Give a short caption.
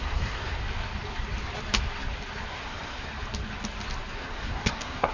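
Scattered light clicks and taps of a wooden spoon and clay spice bowls on a wooden tray while salt and spices are spooned out, over a low steady rumble.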